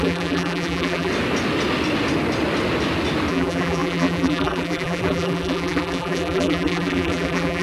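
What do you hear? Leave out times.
Southern Pacific freight cars, boxcars and a lumber-loaded flatcar, rolling past.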